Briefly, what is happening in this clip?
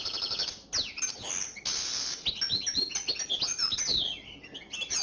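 European goldfinch singing.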